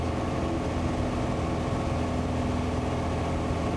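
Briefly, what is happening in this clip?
Piper Turbo Arrow's turbocharged six-cylinder engine and propeller droning steadily in cruise, heard inside the cabin.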